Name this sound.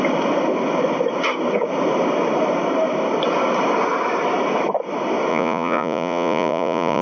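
background noise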